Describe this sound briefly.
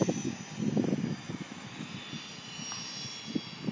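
Aircraft turbine engines whining at a distance, the high whine drifting slowly down in pitch. Irregular gusts of wind buffet the microphone.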